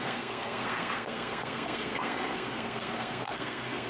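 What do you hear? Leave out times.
Steady hiss of aquarium water and bubbling, broken by a few short sharp clicks.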